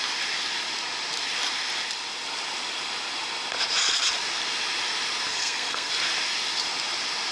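Steady rush of river water running over rapids below a weir. About three and a half seconds in, a click and a brief rustle of handling close to the microphone.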